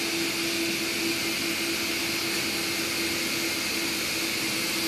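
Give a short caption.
Several Samsung POWERbot R9350 robot vacuums running at once: a steady whirring hum with a constant drone tone.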